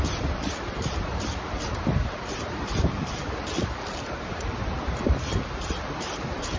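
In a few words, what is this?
ratchet wrench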